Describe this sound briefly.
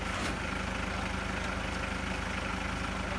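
Toyota forklift's engine idling steadily.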